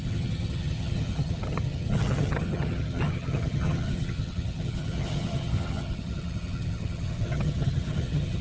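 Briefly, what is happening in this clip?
TGB Blade 1000 ATV's V-twin engine idling steadily just after being started.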